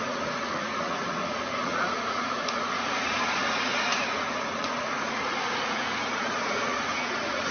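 RevAir reverse-air hair dryer running on tension setting 2: a steady vacuum-like rush of air with a constant hum and a high whine.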